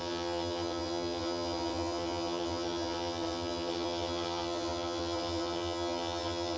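Steady electrical hum: a constant mid-pitched tone with fainter tones above it and a low drone underneath, unchanging throughout.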